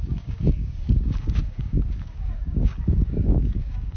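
Footsteps crunching on gravel and dry ground at a walking pace, over a constant low rumble.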